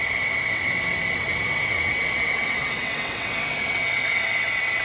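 Small electric radio-controlled model helicopter hovering: a steady high-pitched motor whine over the buzz of its rotors.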